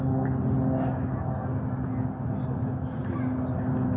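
Steady low hum of an idling vehicle engine, holding one even pitch throughout.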